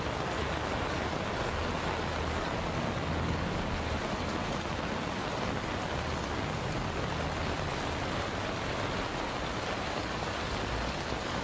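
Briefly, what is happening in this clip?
Heavy monsoon rain pouring steadily onto a road, ground and trees, a dense even rush with no breaks.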